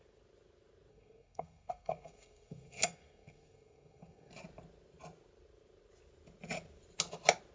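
Small steel parts of an opened mortise latch lock clicking and clacking as they are handled and the latch bolt and levers are worked by hand. There are scattered light clicks, a sharp clack about three seconds in, and a quick run of clicks near the end, two of them sharp. A faint steady hum runs underneath.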